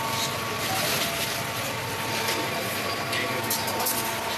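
Steady low rumble and hum of a busy street-food stall, with a few sharp clinks of steel plates and a ladle, several of them about three and a half seconds in.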